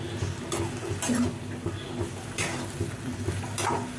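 Metal spatula scraping and stirring potatoes and flat beans in masala in a kadai, a few separate scrapes against the pan over a faint steady sizzle.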